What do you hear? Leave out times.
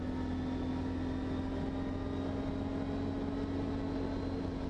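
ATV engine running steadily at trail-riding speed.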